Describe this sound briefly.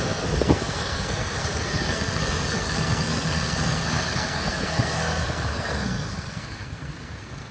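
Sherp amphibious ATV's engine running steadily as the vehicle drives out of shallow water onto sand.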